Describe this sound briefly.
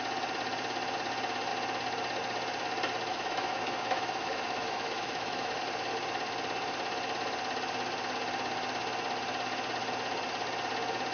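Steady whirring clatter of a home-movie film projector running, as heard during the film's transfer.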